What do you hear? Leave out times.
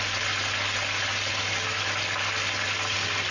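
Two whole snappers frying in hot vegetable oil in a wide pan.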